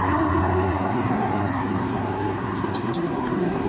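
A motor vehicle's engine running steadily, loudest at the start and slowly fading away, with a couple of faint ticks about two and a half seconds in.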